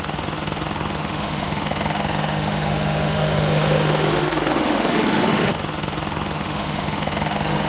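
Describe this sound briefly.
Quadcopter drone rotors whirring: a steady hum of several pitches.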